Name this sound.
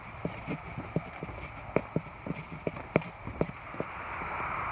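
footsteps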